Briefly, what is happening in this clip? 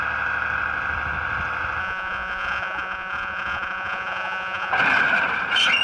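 Metal baler and grapple material handler running, their hydraulics giving a steady high whine.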